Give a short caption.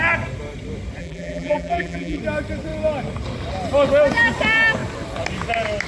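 People's voices calling and shouting in short raised bursts, with no clear words.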